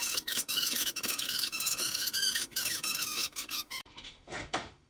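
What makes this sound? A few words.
C-clamp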